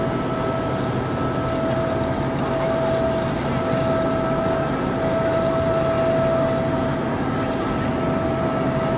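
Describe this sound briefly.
Riverside city ambience: a steady mechanical hum holding one constant tone throughout, over an even wash of background noise and the indistinct chatter of people nearby.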